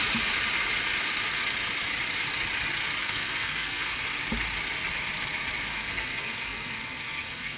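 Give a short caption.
The diesel engine of an International ProStar semi tractor idling steadily with its hood open.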